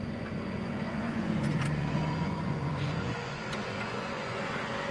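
A vehicle engine running with a steady low hum. A few faint metallic clicks come through it as a ring spanner tightens the hose fitting on the clutch slave cylinder.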